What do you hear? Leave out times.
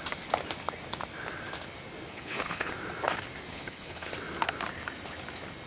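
Steady, high-pitched drone of insects in daytime forest, with faint scattered rustles and snaps of footsteps in dry leaf litter.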